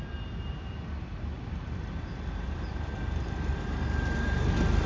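A double-decker bus's engine running close by: a low rumble that grows steadily louder as the bus draws alongside. A faint whine above it slowly falls in pitch.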